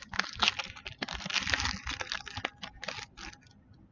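Foil wrapper of a Pokémon TCG booster pack crinkling and tearing as it is opened by hand: a run of irregular crackles, busiest around the middle.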